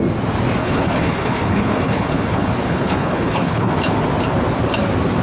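Scotty's Hardware Bellaire ceiling fan running on high speed: a steady whoosh of air from the spinning blades. About halfway through come six light ticks, roughly two a second.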